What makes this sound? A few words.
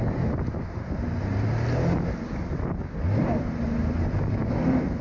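jet ski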